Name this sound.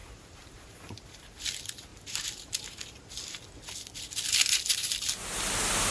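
rustling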